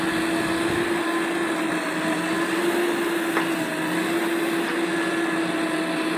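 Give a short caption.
JCB backhoe loader's diesel engine running steadily at working revs with a high, even whine, its pitch dipping slightly now and then as the backhoe digs, swings and dumps soil. A few short knocks come through.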